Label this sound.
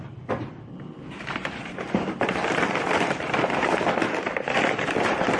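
wrapping paper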